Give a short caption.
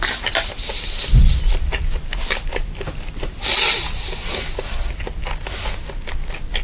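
A person chewing and crunching food close to a phone's microphone, many small crisp mouth clicks.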